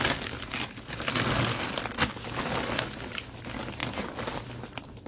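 Blue woven plastic tarp and plastic bags crinkling and rustling as hands fold them over a compost heap. Busiest and loudest in the first three seconds, then quieter.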